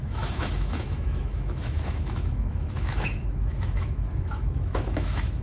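Plastic wrap crinkling and styrofoam packing peanuts rustling as wrapped parts are lifted out of a cardboard box and handled, in irregular rustles that are loudest about half a second in. A low steady hum sits underneath.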